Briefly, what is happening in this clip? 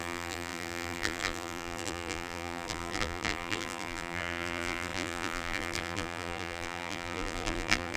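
Garden-railway model train running along brass track: a steady electric-motor hum with irregular sharp clicks of the wheels passing over rail joints and switch points.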